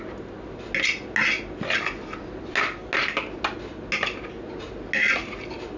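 A utensil scraping and knocking against a mixing bowl as wet quiche filling is scraped out into the base: about a dozen short clicks and scrapes at irregular spacing.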